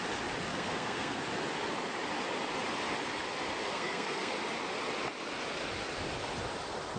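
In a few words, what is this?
ocean surf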